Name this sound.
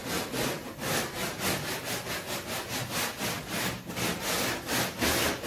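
sanding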